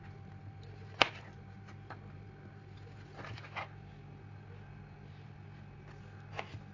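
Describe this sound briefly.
Kitchen knife slicing tomatoes on a plastic cutting board.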